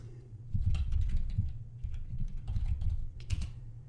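Computer keyboard typing: an uneven run of keystrokes entering a terminal command, with a few sharper clicks near the end.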